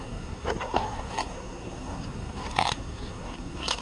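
An African spurred (sulcata) tortoise biting and chewing cucumber: about five short crunches, the loudest near three seconds in.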